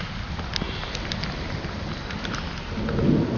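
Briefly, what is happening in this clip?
Heavy rain.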